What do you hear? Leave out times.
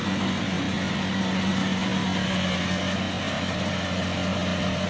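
Kubota DC70 rice combine harvester's diesel engine and threshing machinery running steadily as it cuts and threshes standing rice, a constant mechanical drone with a low hum.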